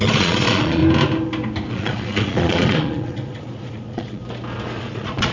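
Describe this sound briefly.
Oven door pulled open and a lidded enameled cast iron braiser set onto the metal oven rack and pushed in.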